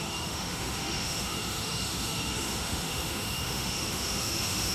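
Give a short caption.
Jet aircraft running on the apron: a steady loud roar with high whining tones held level throughout.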